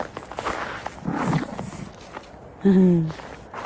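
Footsteps crunching on packed snow in a quick uneven patter. A brief low voice sound comes about three seconds in.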